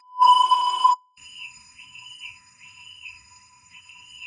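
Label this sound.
bird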